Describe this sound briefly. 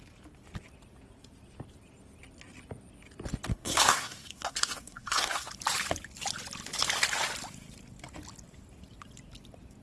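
A hooked tilapia splashing at the water's surface as it is played and landed on a fishing pole.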